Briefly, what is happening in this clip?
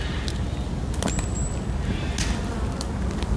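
Dry twigs and dead branches snapping underfoot on a forest floor: a few scattered cracks.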